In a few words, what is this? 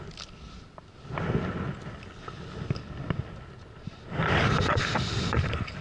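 handling noise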